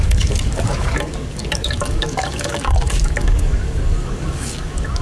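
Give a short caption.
Hands squeezing and working wet grated coconut in an aluminium pot to press out coconut milk: wet squishing with liquid dripping back into the pot.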